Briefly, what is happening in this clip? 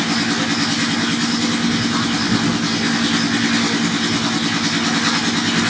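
A motor engine idling steadily, a low even hum with a fine regular pulse.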